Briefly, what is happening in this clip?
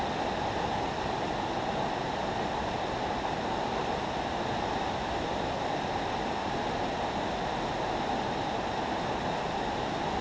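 Steady, even rush of river water pouring through a spillway.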